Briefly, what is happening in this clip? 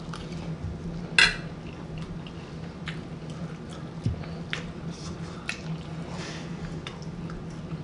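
Close-up eating sounds: biting and chewing corn on the cob and shells and cheese, with scattered sharp mouth smacks and clicks of a fork on a plate.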